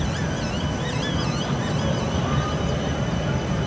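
Bern tram rolling past at close range: a steady low rumble from its wheels and running gear with a thin high whine over it. Wavering high-pitched tones sound during the first second and a half.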